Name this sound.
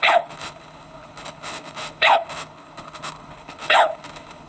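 parrot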